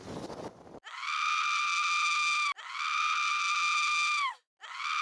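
Wind buffeting the microphone for about a second, then a high-pitched scream repeated three times, each held steady for about a second and a half and dropping in pitch as it ends.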